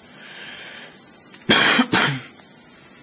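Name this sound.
cough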